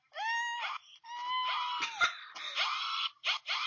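High-pitched human screaming: several squeals in a row, each lasting up to about a second, with breathy, hissing sounds between them.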